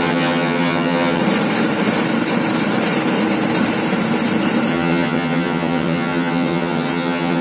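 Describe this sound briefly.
Vishal 435 combine harvester running as it cuts wheat: a steady engine-and-machinery drone that slowly fades as the combine moves away.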